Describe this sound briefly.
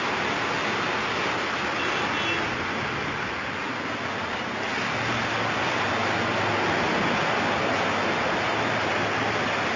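Floodwater rushing in a fast torrent down a paved street, a steady loud rushing noise throughout.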